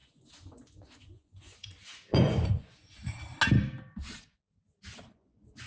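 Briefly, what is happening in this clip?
Handling noises: irregular knocks, clatters and rustling.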